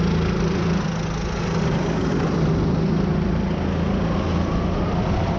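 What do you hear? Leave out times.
Rental race kart's engine heard from on board, its pitch rising as it accelerates.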